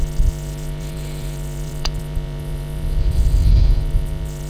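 Steady electrical mains hum on a desk microphone, with a few low thumps at the start and a single sharp click about two seconds in.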